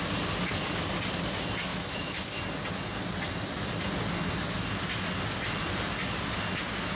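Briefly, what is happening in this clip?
Individual-section (IS) glass bottle-forming machine running, with a steady loud hiss, a persistent high whistle that wavers slightly, a low hum, and frequent clicks and clacks from its section mechanisms.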